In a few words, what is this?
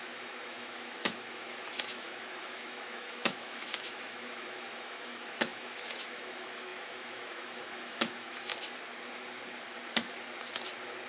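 desoldering pump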